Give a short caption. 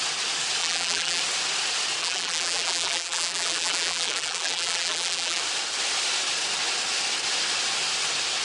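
Heavy rain pouring onto the windshield and roof, heard from inside a car's cabin, with the tyres running through water on the road.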